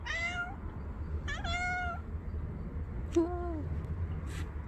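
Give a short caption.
Grey-and-white tabby domestic cat meowing repeatedly.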